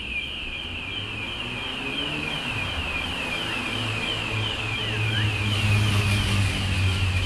amsterdam, vijzelstraat, traffic and bells
different kind of traffic passing by. in the distance an hour bell
international city scapes - social ambiences and topographic field recordings
Amsterdam, The Netherlands, 6 July 2010